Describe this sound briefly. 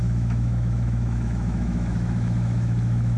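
Large old diesel truck engine running steadily.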